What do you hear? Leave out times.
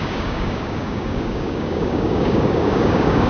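Storm surf on the Black Sea breaking and washing up a pebble beach in a continuous rush of water and foam, with wind rumbling on the microphone.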